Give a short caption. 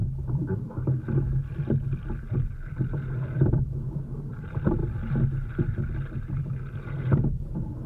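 Single racing scull being rowed.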